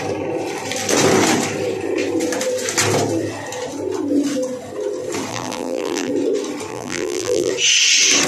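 A flock of domestic pigeons cooing, with low overlapping coos going on continuously. There is a short rustle about seven and a half seconds in.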